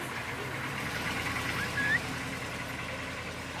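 Engine of a military pickup truck loaded with soldiers running steadily as the truck pulls away down a dirt road.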